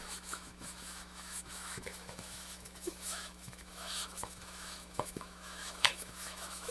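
Paper towel rubbing and dabbing around the joint of a fiberglass nose cone and its shoulder, wiping off squeezed-out epoxy, with soft handling knocks and one sharp click about five and a half seconds in, over a faint steady hum.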